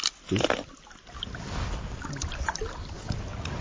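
Shallow creek water rushing and splashing around a wader's legs and a landing net held in the current, with two short sharp splashy noises in the first second before the steady rush of water takes over.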